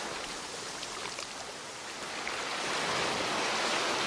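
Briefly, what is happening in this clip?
Sea surf.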